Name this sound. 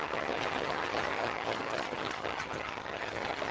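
audience applause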